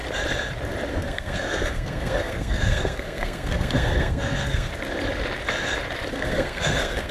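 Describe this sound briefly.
Mountain bikes rolling over a dirt track.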